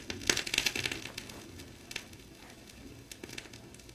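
Turntable stylus riding the lead-in groove of a vinyl record: crackles and pops of surface noise before the recording begins, densest about half a second to one and a half seconds in, then fainter.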